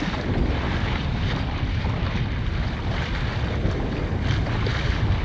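Steady wind buffeting the microphone over the rush of water along the hull of a sailing yacht under way.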